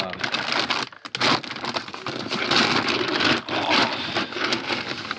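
Plastic dry dog food bag crinkling and rustling loudly as it is handled and opened.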